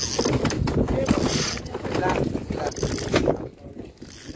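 Spinning fishing reel being cranked during a fight with a hooked ladyfish, a dense mechanical whirring that drops away near the end.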